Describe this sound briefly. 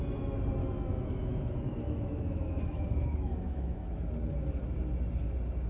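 DAF DB250 Lowlander double-decker bus heard from inside, with loud axle whine.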